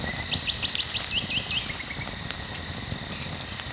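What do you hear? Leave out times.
Insects chirping steadily in a regular high pulsing rhythm, with scattered sharp pops and crackles from burning logs in a wood fire.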